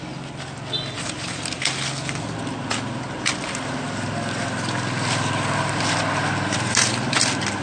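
Pruning shears snipping through woody tea-plant stems: two sharp snips about a second and a half apart, then a few fainter clicks near the end. A steady low engine hum runs underneath.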